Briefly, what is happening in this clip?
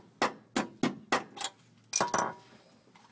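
Hammer striking a steel punch to drive out a leaf spring mounting bolt.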